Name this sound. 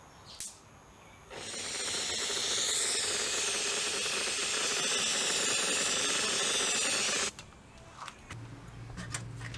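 spray paint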